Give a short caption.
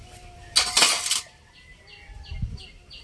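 Small birds chirping.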